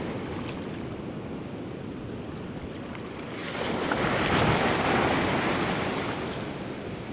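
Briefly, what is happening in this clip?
Shallow beach surf washing in and out over sand, with wind buffeting the microphone.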